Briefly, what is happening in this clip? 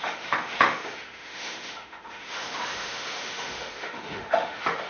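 Hand work on a flagstone floor: scraping and scrubbing against the stone, broken by sharp clinks and knocks.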